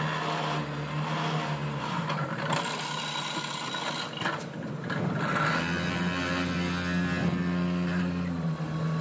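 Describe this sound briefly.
Diesel engines of tracked hydraulic excavators running under load, their pitch rising, holding and falling in long spells as they work, with a few short spells of high hissing noise.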